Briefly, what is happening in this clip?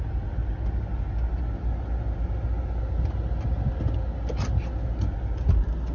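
GMC Yukon Denali's V8 idling, a steady low rumble heard inside the cab.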